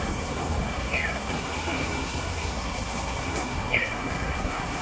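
Japanese accessible pedestrian-crossing signal chirping: a short falling bird-like chirp repeated evenly, about every second and a half, over a low steady street rumble.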